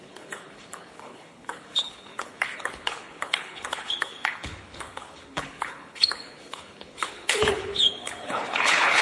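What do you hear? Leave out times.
Two table tennis rallies: a plastic ball clicking off rackets and bouncing on the table in quick strokes.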